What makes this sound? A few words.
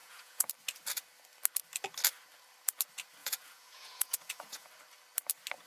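wire cutters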